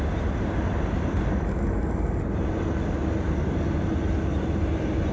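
Jet engines of a Boeing 787-9 Dreamliner rolling along the runway after landing: a steady, even rumble with a faint steady hum.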